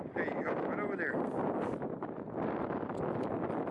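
Strong wind buffeting the microphone, a loud continuous rumble.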